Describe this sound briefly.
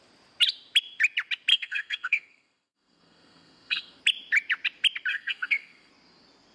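Bulbul singing.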